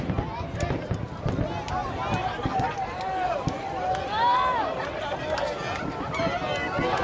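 Fireworks display bursting: many sharp bangs and low thuds in quick succession. Spectators' voices talk and call out over them.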